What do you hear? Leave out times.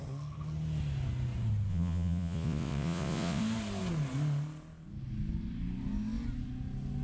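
Historic rally cars driven hard past the spectators one after another, each engine revving up and dropping back several times as the car accelerates and shifts gear.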